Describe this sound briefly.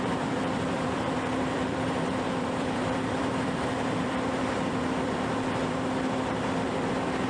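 The Cummins ISM diesel engine of an Autocar Xpeditor grapple truck running steadily at idle, with a steady humming note through it.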